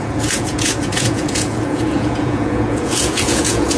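Kitchen knife cutting through an onion held in the hand: a few faint, crisp slicing clicks, several more close together near the end, over a faint steady hum.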